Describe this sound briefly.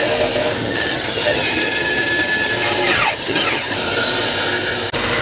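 Electric saw running and cutting through a wooden plank along a curved line, a steady rasping with faint whistling overtones.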